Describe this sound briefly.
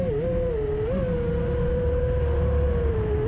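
FPV racing quadcopter's motors and propellers whining steadily.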